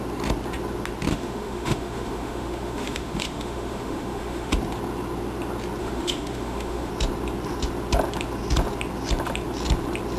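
Carving knife whittling small chips from a wooden block held in the hand: irregular short crisp clicks and scrapes, coming more often in the last few seconds.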